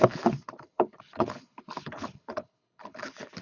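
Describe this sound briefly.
Hands handling a clear plastic mini-helmet display cube and its cardboard box: irregular scraping, rustling and light knocks of plastic and card.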